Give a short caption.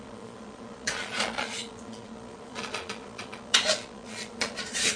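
A utensil scraping and clinking against a mixing bowl and a metal muffin tin in short bursts as batter is scooped into the cups, over a steady low hum.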